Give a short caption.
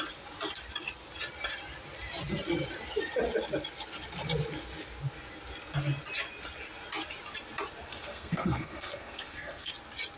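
Garlic and other chopped ingredients sizzling in hot oil in a stainless steel pot, stirred with a utensil that scrapes and clicks against the pot again and again.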